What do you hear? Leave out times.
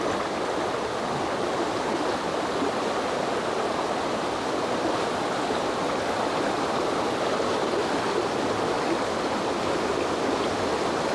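A shallow, stony mountain stream flowing with a steady rush of water.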